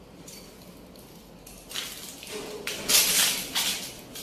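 Low steady background noise, then from about two seconds in several short bursts of hissing noise, the loudest about three seconds in. The explorer thinks these noises come from the bridge outside the building.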